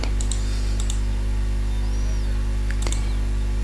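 Computer mouse buttons clicking a few times, some in quick pairs about a second apart, over a steady low hum.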